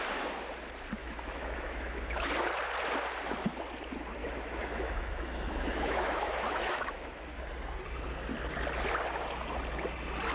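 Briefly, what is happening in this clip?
Sea waves breaking on a shore.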